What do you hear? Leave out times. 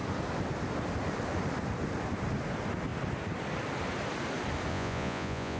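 Ocean surf breaking and washing up the beach: a continuous rush of water that swells and eases as the waves come in.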